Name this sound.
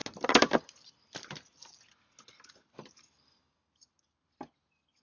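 ratchet strap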